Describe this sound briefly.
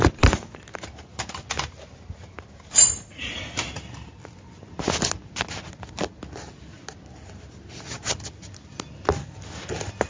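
Handling noise from a phone camera being taken off its mount and carried around: rustling and scraping with scattered sharp clicks and knocks.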